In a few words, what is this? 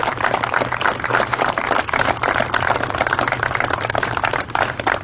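applause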